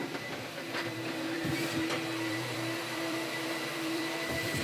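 Pneumatic vacuum home elevator running as it rises, a steady whoosh like a big vacuum cleaner with a hum that settles in about half a second in. A few light clicks and knocks from the car.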